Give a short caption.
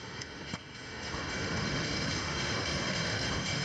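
Pacific National freight train's wagons rolling over the level crossing with a steady clatter on the rails.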